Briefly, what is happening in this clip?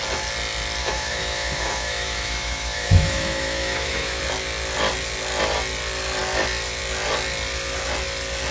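Electric dog grooming clippers running steadily, a continuous motor hum as they shave a miniature poodle's coat.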